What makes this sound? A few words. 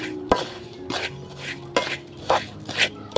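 stirring spoon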